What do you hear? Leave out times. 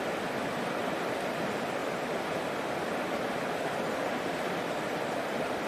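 Fast, muddy river water rushing steadily over shallow rapids.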